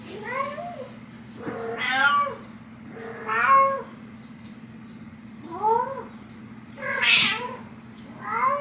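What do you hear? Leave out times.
Domestic cat meowing insistently at a closed door to wake the person inside.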